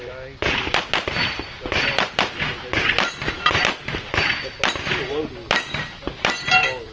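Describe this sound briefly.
Pistol shots fired rapidly in pairs and short strings, about eighteen in all, with brief gaps between strings.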